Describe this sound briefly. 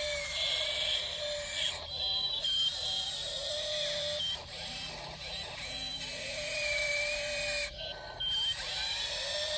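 Small electric motors of a radio-controlled model excavator whining, their pitch sliding up and down as they speed up and slow, with several short stops.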